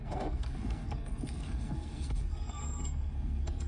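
Car cabin hum: the low, steady rumble of the car's engine and road noise heard from inside, with a few faint, short high squeaks in the middle.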